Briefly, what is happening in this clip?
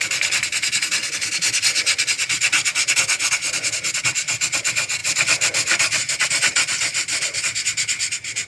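Graphite pencil scribbling on paper in rapid back-and-forth shading strokes, a dense scratchy rasp.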